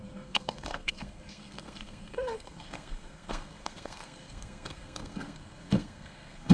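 Scattered clicks and knocks as a white plastic lawn chair is shifted on the dirt and horse tack is handled, with a loud knock and brief squeak from the chair near the end.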